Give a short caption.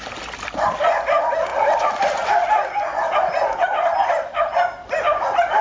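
Dog whining and yipping excitedly.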